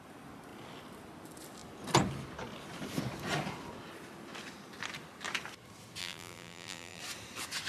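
A person climbing out of a parked car with the engine off: a single knock about two seconds in, then scattered light knocks and steps over faint outdoor background.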